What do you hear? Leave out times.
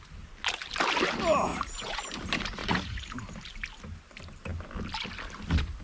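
Water splashing and irregular knocks and rustles around a fishing kayak while a hooked smallmouth bass is fought close to the boat.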